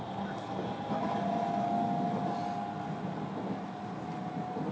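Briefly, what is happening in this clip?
Onboard running sound of a JR Kyushu 305 series electric train in its motor car.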